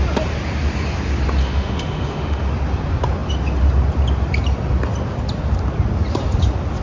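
Tennis ball struck by rackets in a rally, starting with a serve: sharp pops every second or two, over a steady low rumble.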